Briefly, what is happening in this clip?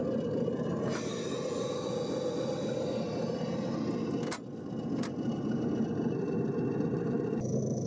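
Engine of a miniature BR Class 20 diesel locomotive running with a steady note.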